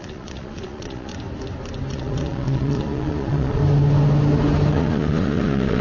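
NS Class 1700 electric locomotive hauling an intercity train in along the platform: a low steady hum and rolling noise that grow louder as it draws near and passes. A faint high ticking, about three to four a second, stops about two and a half seconds in.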